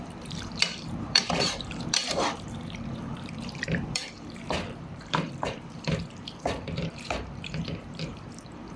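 Sliced squid being stirred with a spatula in a pan of soy sauce and vinegar: wet sloshing and squelching, with irregular clicks of the spatula against the pan, growing quieter toward the end.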